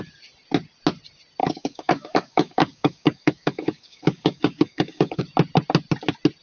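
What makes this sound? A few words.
soil tamping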